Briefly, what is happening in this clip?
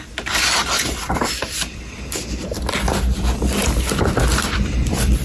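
Pages of an old paper book being turned by hand: a series of faint paper rustles and soft flaps.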